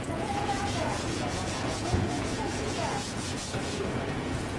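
Thin plastic bag crinkling and rustling as a block of tofu is slid into it off a metal spatula, over a steady background hiss.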